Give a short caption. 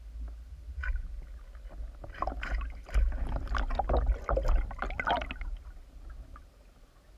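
Muffled underwater sound picked up through an action camera's waterproof housing: a steady low rumble.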